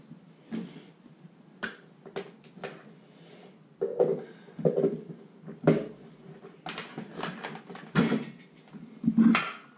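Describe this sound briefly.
Repeated knocks, clunks and clicks of a circular saw and hand tools being handled on bare wooden floorboards.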